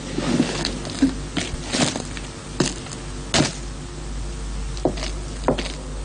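Irregular footsteps and scuffing knocks of a person moving on a hard street, about ten separate sharp strikes at uneven spacing, over a low steady hum.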